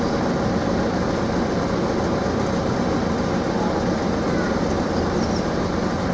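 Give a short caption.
Steady street traffic noise: cars idling, queued behind closed level-crossing barriers, with a constant low hum and no distinct events.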